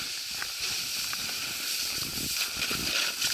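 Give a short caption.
Snowboard edges scraping and skidding over packed snow, with irregular short scrapes and knocks over a steady hiss.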